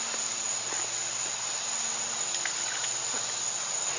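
Steady high-pitched insect chorus, crickets, chirring without a break, with a few faint ticks around the middle.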